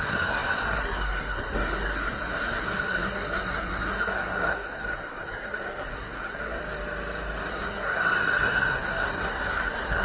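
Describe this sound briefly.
Go-kart engine running under the driver, its pitch rising and falling in long sweeps as the throttle is opened and closed around the track.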